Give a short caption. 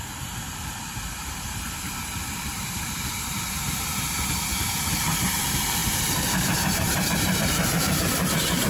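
Ex-GWR 57xx pannier tank steam locomotive approaching with its train, its sound growing steadily louder.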